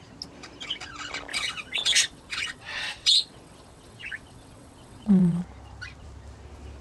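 A Quaker parrot (monk parakeet) held close gives a handful of short, high, soft chirps and squeaks. A short low hum follows a little past halfway.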